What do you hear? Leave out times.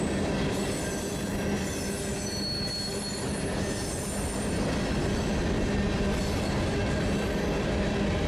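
Loaded freight cars of a rock train rolling steadily past at a grade crossing: a continuous rumble and clatter of steel wheels on the rails, with high-pitched wheel squeal that comes and goes.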